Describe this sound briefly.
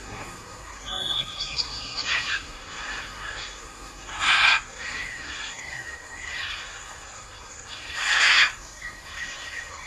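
Birds calling.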